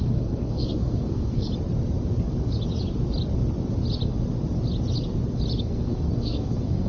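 Steady wind rumble on the microphone, with a bird chirping short high notes about once or twice a second throughout.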